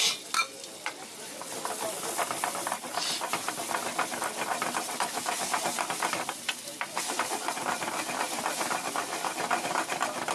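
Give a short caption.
Butter sizzling in a nonstick frying pan on a gas burner.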